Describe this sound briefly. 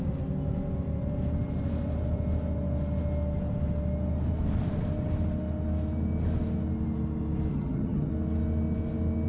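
Onboard a Scania L94UB bus under way: the engine runs steadily while the ZF Ecomat four-speed automatic gearbox whines loudly, its pitch rising slowly with road speed.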